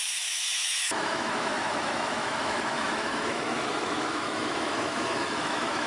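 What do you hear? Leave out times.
Handheld gas torch hissing steadily as its flame heats a steel chisel blade.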